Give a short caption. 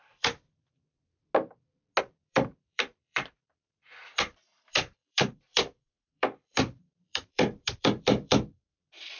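Small magnetic balls clicking and snapping together as panels of them are pressed and joined, in sharp irregular clicks, often in quick clusters, with a faint rustle of the balls being handled in places.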